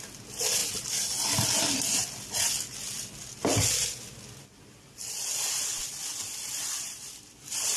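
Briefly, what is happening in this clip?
Thin plastic bag crinkling and rustling as it is handled, in irregular bursts.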